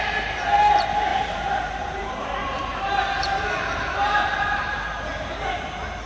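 Indoor futsal match sound echoing in a sports hall: faint ball kicks and players' shouts on the court.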